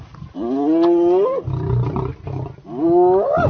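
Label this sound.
animal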